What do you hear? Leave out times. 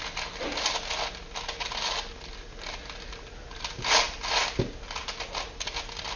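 Plastic Rubik's cube being twisted by hand: runs of quick clicks and rasps as its layers turn, with short pauses between runs.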